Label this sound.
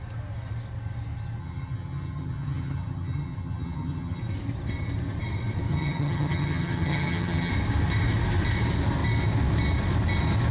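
freight train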